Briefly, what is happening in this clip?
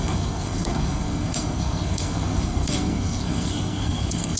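A metal ladle clinking and scraping against a large aluminium cooking pot of rice and water, in scattered sharp clicks over a steady low rumble.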